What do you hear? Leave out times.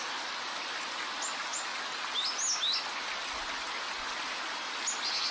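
Steady rush of a waterfall with small birds chirping on and off over it: short, sharp, rising chirps and a few quick trills.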